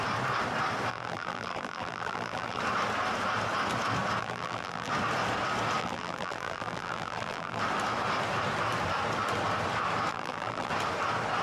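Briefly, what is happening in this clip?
Model railway trains running round the layout: a steady whirring rattle of locomotive motors and wheels, with fast continuous ticking over the track.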